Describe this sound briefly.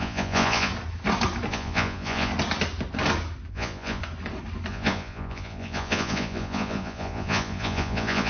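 Gift-wrapping paper being handled and folded, with dense, irregular crackling and rustling that pauses briefly a few times.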